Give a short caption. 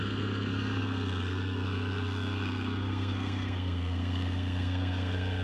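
Case 2294 tractor's turbocharged six-cylinder diesel running steadily under load while pulling a large square baler, with the baler's mechanical clatter alongside.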